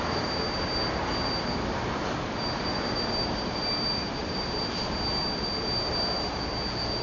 West Hollywood, Kalifornien, USA - car wash
santa monica boulevard, west hollywood; car wash, distant traffic, helicopter;